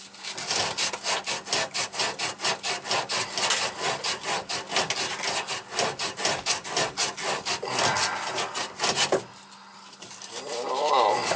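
Plumber's emery cloth rubbed quickly back and forth around a copper pipe, scouring the pipe bright so it can be soldered. The rapid strokes stop about nine seconds in, then a softer rubbing follows near the end.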